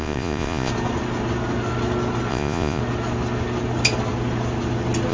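A single sharp clink of a metal utensil against a small ceramic bowl about three and a half seconds in, with a fainter tap about a second later, over a steady low hum.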